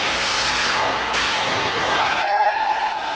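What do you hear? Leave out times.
Ice hockey game heard from the stands: crowd chatter and calls over the knocks of sticks and puck on the ice and boards.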